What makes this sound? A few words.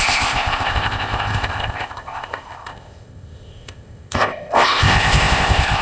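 generator engine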